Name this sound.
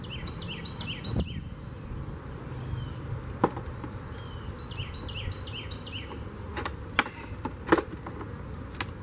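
honeybees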